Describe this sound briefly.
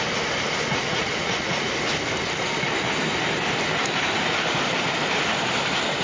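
British Rail Class 60 diesel locomotive 60059 passing close by under power, its eight-cylinder Mirrlees diesel engine working hard.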